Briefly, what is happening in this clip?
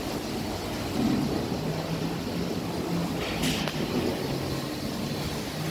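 Machinery of a rotary milking parlour running: a steady mechanical hum with a low tone that fades in and out, and a few sharp clicks.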